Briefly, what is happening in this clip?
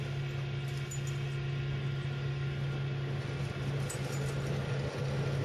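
A vehicle engine running steadily, heard from inside the cab while driving over stubble.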